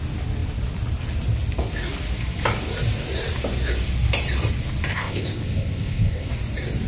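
Goat meat curry frying in a steel karahi over a gas flame, with a steady sizzle and a few short scrapes and knocks against the pan as it is stirred.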